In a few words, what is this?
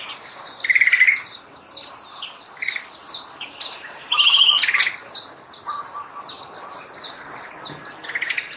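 bird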